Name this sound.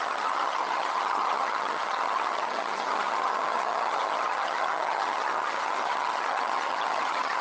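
river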